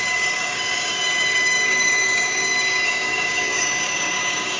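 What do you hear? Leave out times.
Bandsaw running and cutting along an oak board fed through on a sled, ripping a straight edge with a rough blade. A steady, even machine noise with a thin constant high tone.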